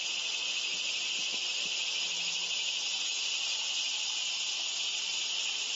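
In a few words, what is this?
insects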